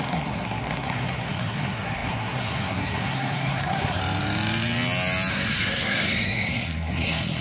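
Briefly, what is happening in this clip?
Vintage racing motorcycles riding past in a steady stream, several engines running together.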